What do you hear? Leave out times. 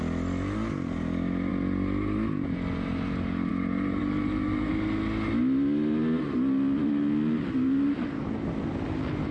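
2006 Honda CRF450R's single-cylinder four-stroke engine being ridden hard, its pitch climbing and dropping again and again as the throttle is opened and closed through the gears.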